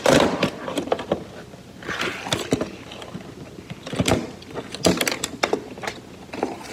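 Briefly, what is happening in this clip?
Scattered clacks and knocks of hard plastic toy hockey figures and a puck on a Playmobil tabletop hockey rink, coming in clusters with quiet gaps.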